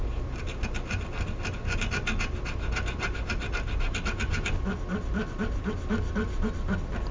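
A pointed tool scraping old capacitor glue off a circuit board, in quick light strokes about six a second, turning near the middle to slower, duller strokes about four a second.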